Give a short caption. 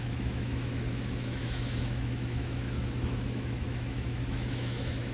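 A steady low hum with an even hiss over it, unchanging throughout: a fan or appliance motor running.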